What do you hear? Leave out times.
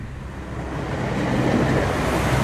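Irish Rail 22000 class InterCity diesel multiple unit passing through at speed.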